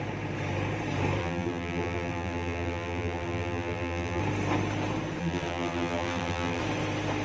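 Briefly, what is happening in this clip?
Backhoe loader's diesel engine running steadily at a constant pitch.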